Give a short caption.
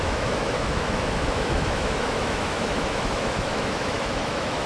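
Steady rush of a mountain river.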